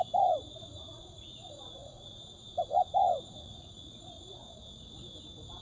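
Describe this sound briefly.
Spotted dove cooing.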